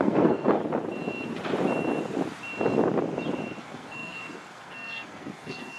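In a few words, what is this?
reversing alarm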